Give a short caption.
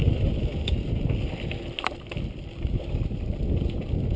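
Giant Boulder 0 29er mountain bike riding along a dirt singletrack: tyres rumbling over the ground with wind noise on the microphone, and a few sharp knocks and rattles from the bike over bumps.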